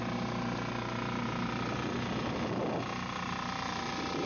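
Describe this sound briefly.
Small outboard motor on an inflatable boat running under way, with a steady engine note over the rush of water.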